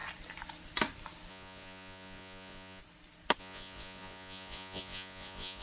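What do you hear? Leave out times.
Close-miked chewing and crunching with wet mouth clicks, from eating rice and crispy fried onions.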